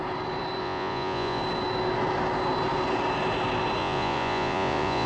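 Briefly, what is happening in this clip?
A KLM Boeing 747-400's four General Electric CF6-80C2 turbofans whining at taxi power as the jumbo jet taxis toward the listener. High steady tones sit over a rushing noise.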